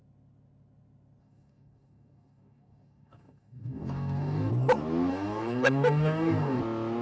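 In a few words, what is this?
car engine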